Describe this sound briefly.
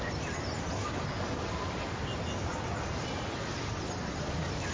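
Outdoor ambience.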